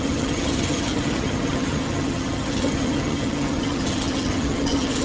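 Steady whirring hum of a pellet stove's blowers and a small electric heater running together, with a constant low tone and an even hiss.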